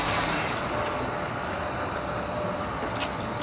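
Steady low rumble with a light hiss of outdoor background noise, with no distinct events.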